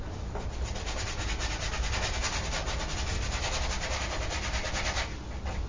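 Paintbrush scrubbing paint onto a stretched canvas in rapid, even back-and-forth strokes, a dry scratchy rubbing that starts about a second in and stops a second before the end.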